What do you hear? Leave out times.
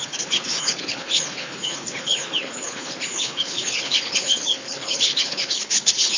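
Village weavers chattering.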